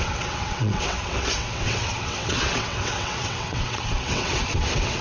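Scattered rustling of foil bubble-insulation packing and plastic bubble wrap being handled over a cardboard shipping box, with a few small knocks and one sharp tick about four seconds in, over a steady low hum.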